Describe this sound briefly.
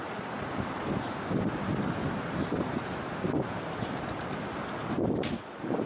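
OTT-style flat-band catapult shot: soft handling rustles while the bands are drawn and held.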